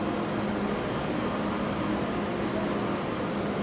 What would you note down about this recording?
atmosphere at modern db tram station frankfurt airport - train driving in, soundmap d: social ambiences/ listen to the people - in & outdoor nearfield recordings